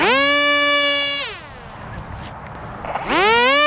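Small brushless electric motor of an RC flying wing driving a 6x4 pusher prop. It is throttled up to a steady whine for about a second and back down as a pre-launch check, then spun up again about three seconds in for the hand launch. A thin high whine runs alongside each run.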